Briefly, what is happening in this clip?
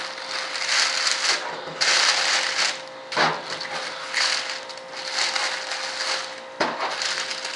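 Large sheet of paper rustling and crinkling in repeated short bursts as it is handled and worked along its edge, over a steady faint hum.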